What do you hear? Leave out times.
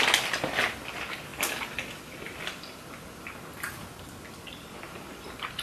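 Close-up eating sounds from snow crab legs.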